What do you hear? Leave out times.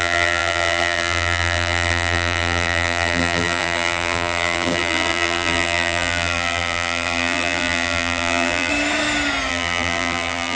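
Electric hand mixer running steadily.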